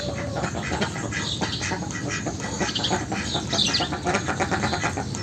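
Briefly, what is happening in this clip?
A flock of domestic hens clucking on and off while they forage and peck at the ground, with a few louder calls among the soft clucks.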